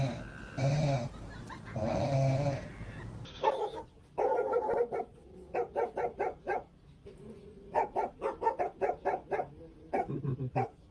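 A sleeping dog snoring in slow, even pulses. Then a dog barks in two rapid runs of short, sharp barks.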